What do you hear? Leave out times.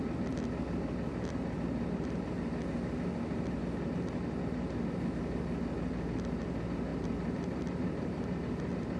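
Diesel engine idling steadily: a low, unbroken hum.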